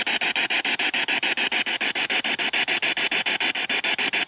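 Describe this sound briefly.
Spirit box radio scanner sweeping through stations, played through a small Bluetooth speaker.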